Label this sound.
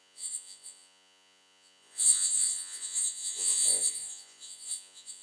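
fishing gear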